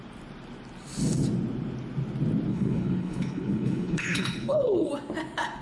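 Steady rain with a long roll of thunder that swells about a second in and keeps rumbling. Near the end there is a sharp click, then two short falling groans from a woman reacting to the burn of very spicy noodles.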